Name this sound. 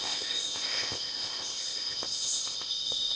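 insects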